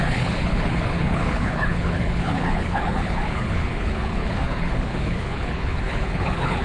Yong'an St., Changhua City - soundwalk
walking in the street, Traditional market and the Bazaar, Zoom H4n+ Soundman OKM II
8 October 2013, ~13:00